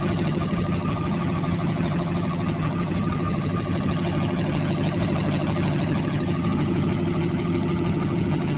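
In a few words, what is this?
diesel engine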